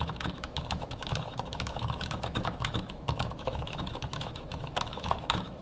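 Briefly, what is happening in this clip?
Steady typing on a fully lubricated Marspro mechanical keyboard with Shooting Star silent red linear switches: soft, muted keystrokes with no spring ping.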